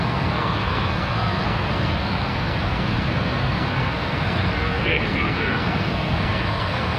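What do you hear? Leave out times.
Steady city street noise of traffic.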